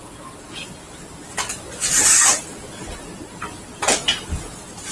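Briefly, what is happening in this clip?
Playing cards being handled: quiet, irregular clicks and snaps of cards against the deck.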